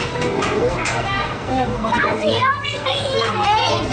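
Background chatter of people nearby, mostly high-pitched children's voices talking and calling out.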